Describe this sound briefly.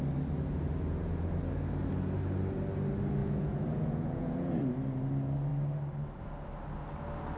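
Wind and road noise from riding a Kaabo Wolf King GT electric scooter in city traffic, heard through a chest-mounted action camera, with nearby car engines running.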